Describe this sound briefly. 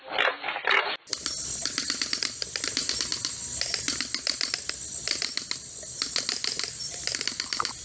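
Collared peccary calls.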